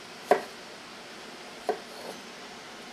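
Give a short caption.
Kitchen knife cutting vegetables on a cutting board.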